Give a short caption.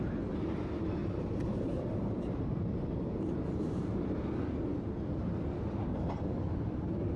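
Loaded CSX coal hopper cars rolling past at close range: a loud, steady rumble of steel wheels on the rails, with occasional faint clicks.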